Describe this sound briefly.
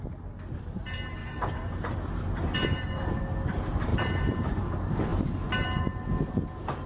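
Eureka & Palisade #4, an 1875 Baldwin 4-4-0 steam locomotive, gives two short whistle toots.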